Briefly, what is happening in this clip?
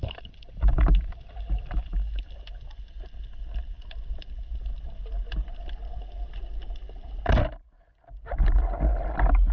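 Underwater sound heard through a diver's camera: a steady low rumble of water with scattered knocks and clicks.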